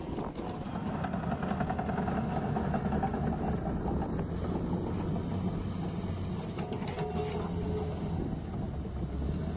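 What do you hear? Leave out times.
Komatsu D155A crawler bulldozer working close by, its diesel engine running steadily under load as the blade pushes and spreads dirt.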